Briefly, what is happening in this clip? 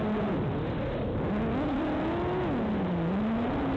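5-inch FPV racing quadcopter's brushless motors and propellers, heard from the onboard camera's microphone, whining loudly with a pitch that rises and falls constantly as the throttle is worked.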